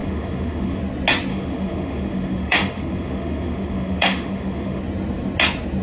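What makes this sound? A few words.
metronome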